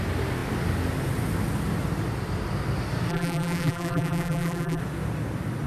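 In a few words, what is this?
outdoor ambience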